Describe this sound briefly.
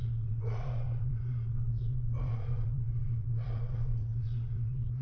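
A man breathing hard through a set of reverse-grip barbell curls.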